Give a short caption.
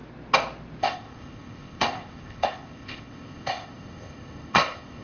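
Wooden chess pieces set down on the board and chess-clock buttons slapped during fast blitz play: about half a dozen sharp knocks and clicks at uneven intervals, with fainter taps between.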